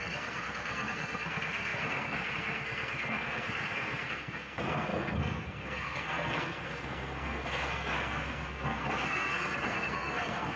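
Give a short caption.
SANY crawler excavator working a pile of blasted rock: its diesel engine runs steadily under hydraulic load while stone grinds and clatters in the bucket, with a few sharper knocks of rock on steel.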